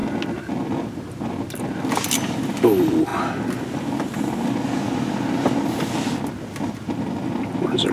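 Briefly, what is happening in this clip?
Handling noise close to the microphone.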